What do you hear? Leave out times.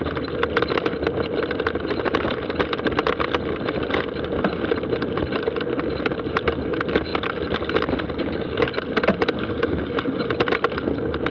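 Mountain bike rolling fast down a dry, hard-packed dirt trail: continuous tyre noise with constant rattling, clicks and knocks from the bike over bumps and roots.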